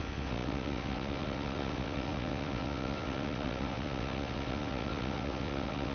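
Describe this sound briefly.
GM pickup's drivetrain running in four-wheel-drive high with the truck on jack stands: the engine turns the wheels at a slow, steady speed while the NP241-C transfer case's oil pump is primed after a fluid change. It is a continuous, even mechanical hum with a steady whine over it.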